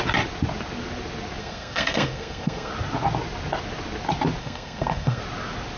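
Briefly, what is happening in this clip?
Hard plastic VHS clamshell case being handled: a run of sharp clicks and clacks as the case is opened and the cassette taken out and set down.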